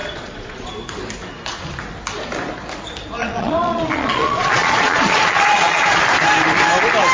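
Table tennis rally: the celluloid ball clicking off the rackets and table in quick succession for about four seconds. Then an arena crowd shouting and applauding the point, growing loud and cut off suddenly at the end.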